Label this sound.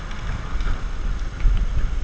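wind noise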